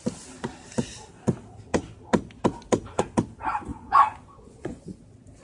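A run of sharp taps and knocks, about three a second, with a dog giving two short yips about three and a half seconds in.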